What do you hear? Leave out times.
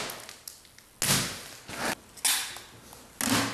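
Clear protective plastic film being peeled off a laser cutter's glossy lid.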